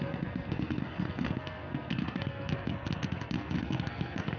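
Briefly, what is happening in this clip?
Fireworks display.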